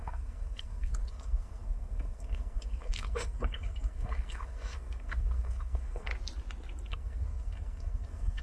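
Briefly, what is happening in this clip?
Close-up wet chewing and mouth clicks of someone eating a soft chocolate Oreo cream roll cake by the spoonful, with frequent short crunches and the occasional clink of the metal spoon. A steady low hum runs underneath.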